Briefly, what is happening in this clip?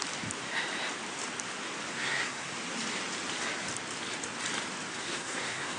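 Footsteps on a thin layer of fresh snow: light, irregular crunches and ticks over a faint steady hiss.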